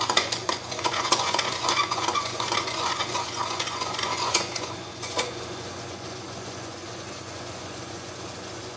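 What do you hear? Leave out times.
Palm sugar and fish sauce sizzling in a pot as a utensil stirs and scrapes it.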